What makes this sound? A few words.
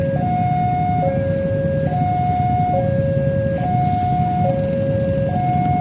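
level crossing alarm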